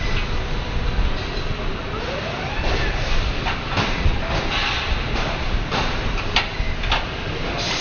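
Car-plant assembly-line machinery din: a steady rumble broken by several sharp metal clanks, a short rising whine about two and a half seconds in, and a hiss of compressed air starting about seven and a half seconds in.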